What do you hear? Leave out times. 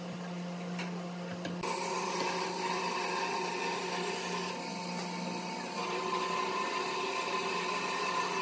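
Steady motor hum made of several even tones.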